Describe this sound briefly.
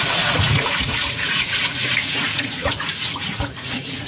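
Kitchen tap running hard into a cast iron skillet in a stainless steel sink while a bristle brush scrubs the pan.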